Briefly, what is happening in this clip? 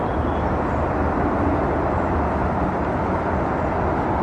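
Steady rushing hum of distant road traffic, even in level throughout, with a few faint high chirps over it.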